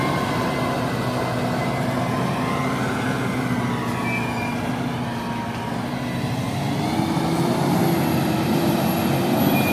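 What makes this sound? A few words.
wheel loader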